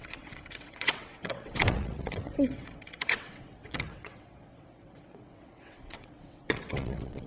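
Handheld phone being carried while walking: scattered light clicks and knocks of handling, with a few dull thumps and a brief falling squeak about two seconds in.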